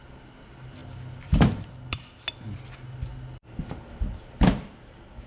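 Metal hand tools clicking and knocking against a Ford Model T connecting rod as the twisted retaining wire is worked out of the wrist-pin clamp bolt. Light clicks with two louder knocks, about one and a half seconds in and near the end, over a steady low hum.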